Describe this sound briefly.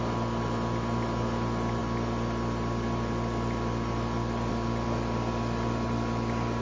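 Steady low electrical hum with a few faint steady tones over light hiss: quiet room tone.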